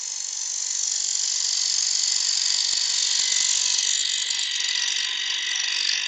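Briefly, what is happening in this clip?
Parting tool cutting straight into an American cherry blank spinning on a wood lathe.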